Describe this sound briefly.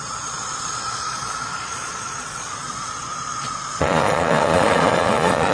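Twin-nozzle gas blowtorch.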